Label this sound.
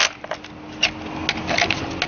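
cordless drill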